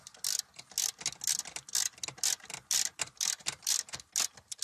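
Ratchet wrench with a socket extension tightening a bolt on a clutch pedal bracket: quick runs of ratchet clicks, stroke after stroke.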